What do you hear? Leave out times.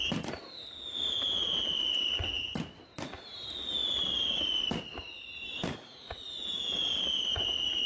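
Aerial fireworks display.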